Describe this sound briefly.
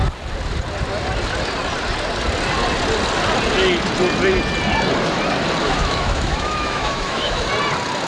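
Indistinct voices of a crowd, with some higher calls, over a low rumble that comes and goes.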